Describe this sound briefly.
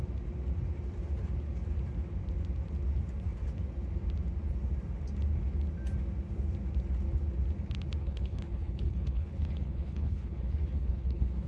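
Cabin noise of an Airbus A319 taxiing: a steady low rumble from the engines at taxi power and the rolling airframe.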